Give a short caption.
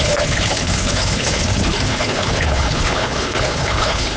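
Diced chicken and onion sizzling in oil in a large enamelled paella pan, with a spatula stirring and clicking against the pan a few times.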